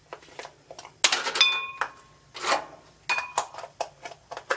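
Kitchen clatter: irregular clicks and metallic clinks of utensils and containers being handled, several ringing briefly, the loudest cluster a little over a second in.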